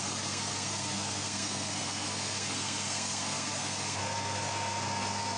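Steady mechanical hum with a low drone; about four seconds in it grows slightly louder and a steady higher whine joins it.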